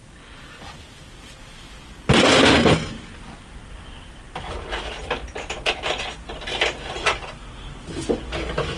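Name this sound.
hammer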